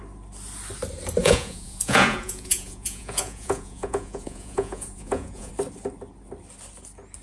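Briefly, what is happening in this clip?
Handling sounds of a pocket knife's awl being worked through a leather belt: scattered small clicks and scrapes.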